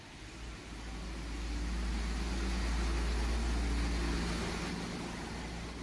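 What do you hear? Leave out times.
A motor vehicle passing by.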